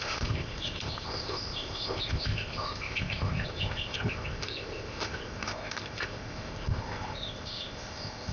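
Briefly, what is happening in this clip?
Small birds chirping in short, scattered calls, with sharp clicks and taps from eating: a knife and fingers working at a plate of chicken, and chewing.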